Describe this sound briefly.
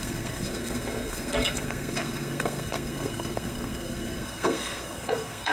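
Socket ratchet clicking as bolts on a garden tractor's drive shaft are worked loose: a few scattered clicks.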